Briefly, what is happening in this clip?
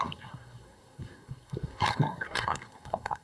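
Underwater water sounds during a night dive: faint low knocks and water movement.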